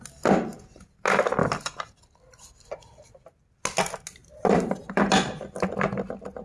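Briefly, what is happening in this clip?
Close-miked crunching and chewing of pieces of a red clay pot, in irregular clusters of sharp crunches with short pauses between bites.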